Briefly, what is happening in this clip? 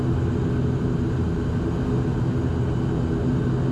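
Turboprop airliner's engines and propellers running, heard from inside the cabin: a steady drone with several even hum tones underneath.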